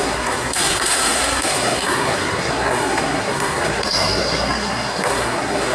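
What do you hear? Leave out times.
Table tennis ball clicking off the bats and the table during a rally, in short uneven runs of hits over a steady background hiss.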